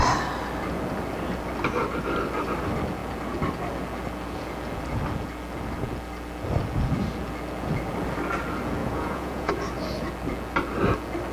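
A short laugh, then quiet kitchen handling sounds as dough is worked on a countertop, with a few light taps, the clearest near the end.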